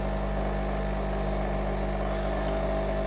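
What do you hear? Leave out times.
KRUPS Nescafé Dolce Gusto Oblo capsule machine's pump humming steadily as it pushes hot water through a coffee capsule and dispenses into the cup.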